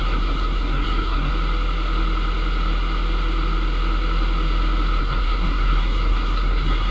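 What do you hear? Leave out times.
Narrowboat's engine running steadily while the boat cruises, a constant low hum with a steady drone over it.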